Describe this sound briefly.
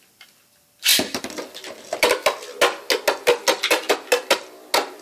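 Beyblade spinning tops, an L-Drago Destructor against a Pegasus/Dragoon combo, clattering and knocking against each other and the sides of a glazed bowl in rapid runs of clicks.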